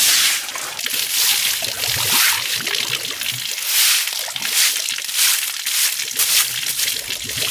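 Water sloshing and running across a concrete slab as it is washed down, with a straw broom sweeping through it in repeated swishing strokes about once or twice a second.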